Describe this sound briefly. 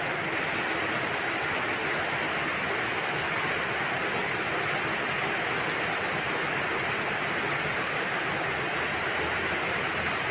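Heavy rain pouring steadily, a dense, even hiss of drops splashing on a garden pond's surface and on the surrounding stone and plants.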